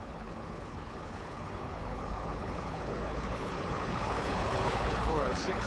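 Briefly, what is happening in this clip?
Diesel bus engines and town-centre road traffic.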